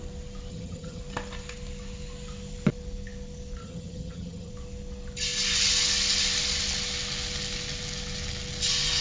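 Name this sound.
frying oil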